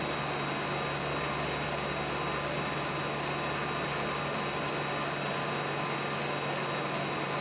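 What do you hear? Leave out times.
Steady low hum under an even hiss that does not change: quiet workshop room tone.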